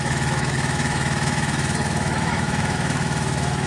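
Fire truck's engine running steadily at constant speed, driving the pump that feeds the fire hose: an unchanging low hum with a fast, even throb.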